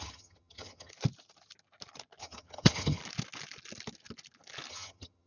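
Plastic packaging of craft stamp and die sets crinkling and rustling as it is handled, with scattered small clicks and one sharp click a little over two and a half seconds in.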